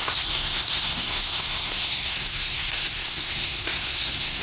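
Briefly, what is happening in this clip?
Rice-flour-coated fish pieces shallow-frying in oil on a tawa: a steady high sizzle with a few scattered pops.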